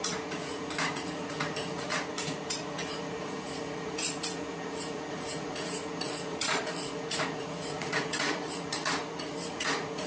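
Two metal spatulas clicking and scraping on a steel ice-cream-roll cold plate as they chop banana into the cream base, in irregular strikes that come thicker near the end. A steady hum runs underneath.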